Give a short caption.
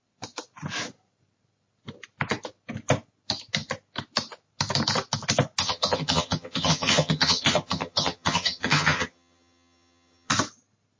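Computer keyboard typing a filename.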